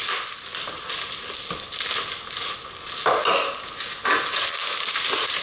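Black plastic shipping bag rustling and crinkling as it is torn and pulled off a cardboard box by hand, an irregular crackle with a few louder rips.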